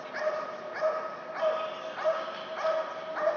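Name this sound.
dog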